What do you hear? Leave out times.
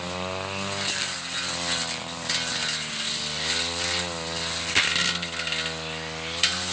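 Backpack brush cutter engine running under load.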